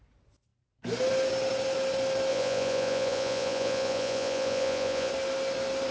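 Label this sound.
spot cleaner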